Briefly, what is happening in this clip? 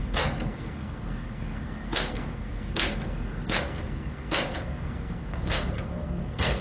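Old Royal manual typewriter being typed on slowly, one key at a time.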